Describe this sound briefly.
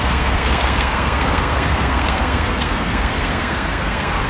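Steady low rumble of distant city traffic.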